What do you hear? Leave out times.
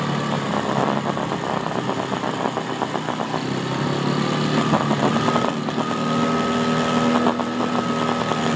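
Bajaj Boxer BM 125 X motorcycle's small single-cylinder four-stroke engine running while riding in town traffic.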